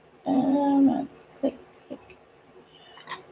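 A woman's drawn-out hesitant "uhh", then a short "like", with quiet room tone around them.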